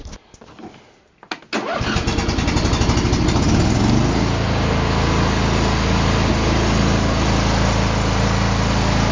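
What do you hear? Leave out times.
John Deere LA120 lawn tractor's Briggs & Stratton engine being started.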